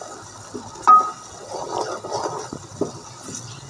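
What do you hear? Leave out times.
Wooden spoon stirring a thick tomato masala in a metal pot: wet stirring, with the spoon knocking against the pot several times.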